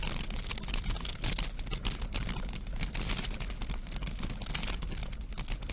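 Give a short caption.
Continuous clattering and rattling with wind rumble, as from a vehicle-mounted camera and its mount jolting along a rough dirt track.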